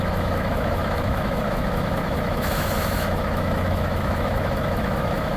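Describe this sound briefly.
Truck's diesel engine running steadily while the tipper trailer's body is slowly raised on its hydraulic ram.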